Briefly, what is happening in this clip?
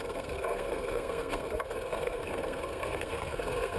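Diamondback hardtail 29er mountain bike riding fast down a dirt trail: a steady rush of tyre and ride noise, broken by frequent small rattles and knocks as the bike jolts over the rough ground.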